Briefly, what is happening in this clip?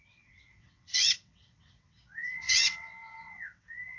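Caged male sunbird (kolibri ninja) calling.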